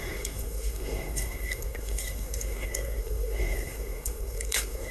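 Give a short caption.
Small metal parts of a garage lock clicking and tapping against the steel lock case as a part is worked back into place by hand.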